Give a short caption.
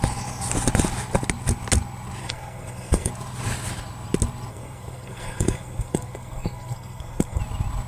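Handling noise of a small camera being set up by hand: irregular knocks and clicks, in clusters, over a faint steady hum.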